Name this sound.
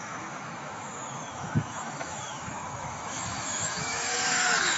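RC plane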